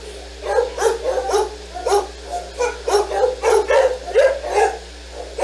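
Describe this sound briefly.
Senior dogs barking in short, sharp barks.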